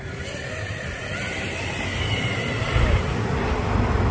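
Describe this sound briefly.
Electric RC rock crawler driving, its motor and gears whining faintly over a steady low rumble.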